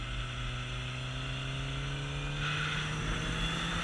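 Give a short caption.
Suzuki GSX-R750 inline-four engine running on the move, its pitch rising and falling with the throttle through the bends.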